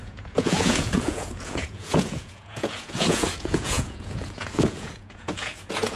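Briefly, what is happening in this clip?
Irregular thuds and knocks of delivery boxes being shifted and carried, with footsteps and a few longer noisy stretches of handling.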